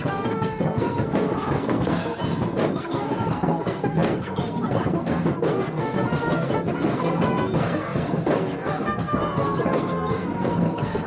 letzte Session
die letzte wunderbare wilde Session... letzte, allerletzte. wir sehen uns wieder!